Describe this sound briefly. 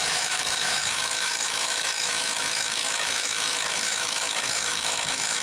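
Milwaukee M12 impact driver running steadily under load in wood, boring with a spade bit and driving a lag screw.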